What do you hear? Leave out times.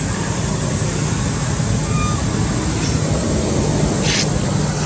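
Steady low rumble with a hiss.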